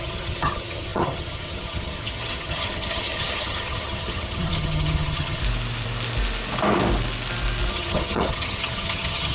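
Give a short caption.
Minced chicken patties sizzling in shallow oil in a nonstick frying pan, a steady hiss. A spatula clicks against the pan now and then as more patties are laid in.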